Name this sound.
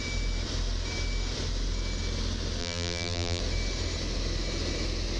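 reversing alarm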